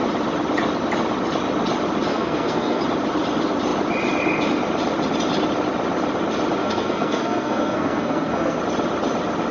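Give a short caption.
Train wheels clicking and squealing as a train moves over the station tracks and points.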